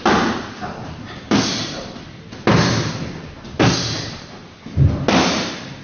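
Boxing-gloved punches landing on an instructor's focus mitts: about eight sharp slaps, roughly one a second at an uneven pace, each followed by a ringing echo in a large hall.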